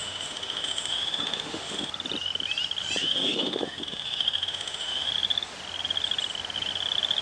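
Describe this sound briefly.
A chorus of frogs calling.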